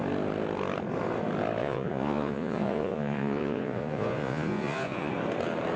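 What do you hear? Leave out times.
A procession of dirt bikes riding past one after another. Several engines are heard at once, their notes rising and falling as each bike revs and passes.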